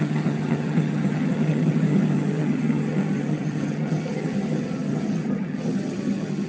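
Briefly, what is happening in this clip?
Keikyu electric train running on the rails, heard inside the leading car: a steady rumble of wheels and car body with the traction motors' whine falling steadily in pitch as the train slows.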